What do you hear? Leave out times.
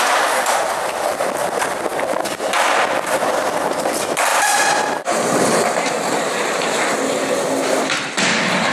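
Skateboard wheels rolling on asphalt and concrete, with several sharp clacks of the board hitting the ground.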